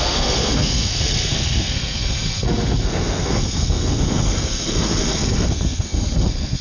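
Zipline trolley pulleys running fast along the steel cable, a steady rushing whir, with wind buffeting the microphone.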